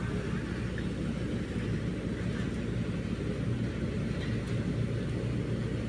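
Tractor-driven threshing machine running steadily while mustard plants are fed through it: a low engine hum under the drum's even rushing noise.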